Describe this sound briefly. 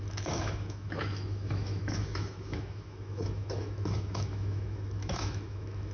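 A stock knife, its hooked end pivoting in an eye bolt, making repeated slicing cuts down into a block of dry, seasoned ash.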